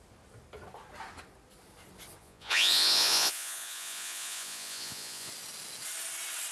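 Small angle grinder with a cutting disc spinning up with a rising whine nearly three seconds in, then grinding into the steel of a two-stroke scooter exhaust silencer with a steady hiss, cutting away the spot welds that hold its restrictor cap. Light handling noises come before it.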